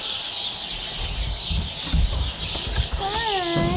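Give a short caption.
Goat kids bleating.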